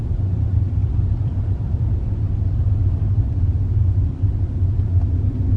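Steady low road and engine rumble heard from inside the cabin of a moving car.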